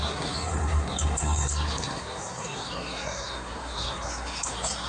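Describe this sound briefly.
Small garden birds singing and calling: many short chirps and twitters.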